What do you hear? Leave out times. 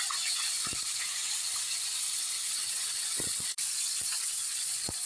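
Fish fillets deep-frying in hot oil: a steady sizzle of bubbling fat.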